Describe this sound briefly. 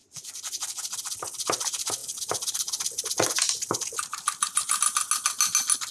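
Cloth rubbed quickly back and forth by hand over a knife's brass ferrule and wooden handle, buffing them with polish.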